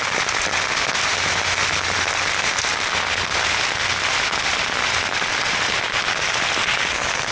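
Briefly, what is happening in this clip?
Heavy rain falling steadily on standing floodwater and field plants: a dense hiss full of small drop patters.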